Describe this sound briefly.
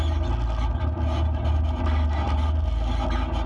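Motor vehicle driving along a dirt road. The engine holds a steady note under a heavy low rumble.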